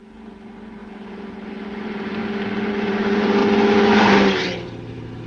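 An open-top car driving, its steady engine hum and road and wind noise growing louder for about four seconds, then falling away suddenly.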